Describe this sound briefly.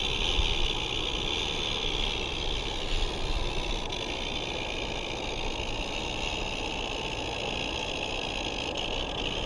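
Regner Vincent live steam garden-railway locomotive running under steam, with a steady hiss of steam over the rattle of the small train on the rails.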